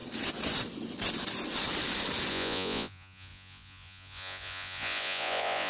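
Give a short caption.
Air hissing out of a Yamaha V Star 950's rear tire through the valve stem as the valve core is unscrewed.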